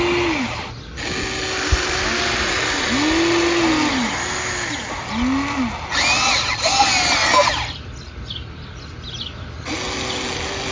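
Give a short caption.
Huina 1594 RC excavator's electric motors whining in short spells, each rising, holding and falling as the boom, arm, bucket and swing are worked. Gravel clicks now and then under the bucket.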